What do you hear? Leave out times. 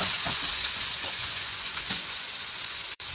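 Capsicum pieces sizzling in hot oil in a frying pan, a steady hiss.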